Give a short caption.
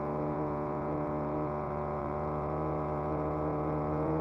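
Model aircraft engine in an RC Hurricane, run up on the ground.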